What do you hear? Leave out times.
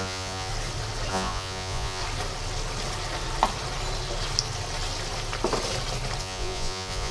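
Hilsa in mustard gravy simmering in a non-stick wok, a steady bubbling sizzle, with a few light taps of a wooden spatula against the pan as it is stirred.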